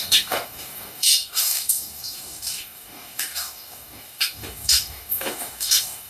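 Fried chicken being eaten by hand: irregular crunches, lip smacks and soft clicks of chewing and pulling meat from the bone, the sharpest crunch about a second in.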